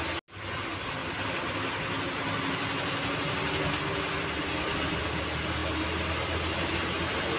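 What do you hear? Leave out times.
MSRTC bus's diesel engine running under way, heard from inside the cabin over a steady hiss of road and wind noise.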